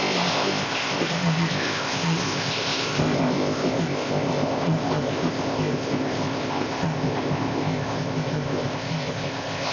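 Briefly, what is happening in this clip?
Twin Allison T56 turboprop engines of a Northrop Grumman E-2C Hawkeye running steadily, with a strong, even propeller hum and a rushing turbine noise.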